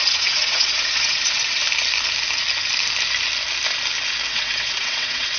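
Two thick ribeye steaks searing in a frying pan: a steady frying sizzle with small crackles scattered through it.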